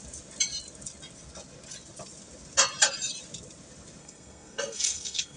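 A few light clinks and clicks of a cooking utensil against a pot: one early, a pair around the middle and a short cluster near the end, with quiet between them.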